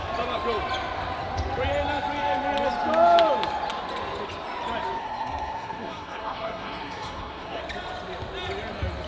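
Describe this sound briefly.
Sports hall hubbub: many players' voices overlapping, with dodgeballs bouncing on the wooden floor now and then.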